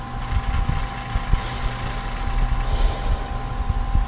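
Low background rumble that rises and falls unevenly, under a faint steady hum.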